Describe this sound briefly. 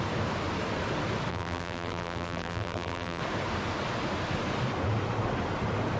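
Mountain valley stream rushing, a loud steady wash of water.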